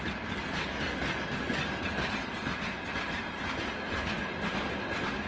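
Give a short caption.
Freight train wagons rolling past close by, their wheels clacking continuously over rail joints, with a steady high-pitched squeal running underneath.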